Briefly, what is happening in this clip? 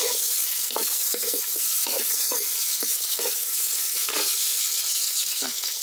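Sliced onions frying in hot oil in a large metal pot, a steady sizzle. A steel ladle stirs them.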